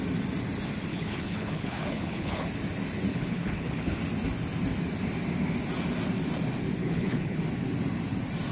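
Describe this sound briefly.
Freight train of open-top gondola wagons rolling past: a steady rumble of wheels on rail with clatter from the rail joints.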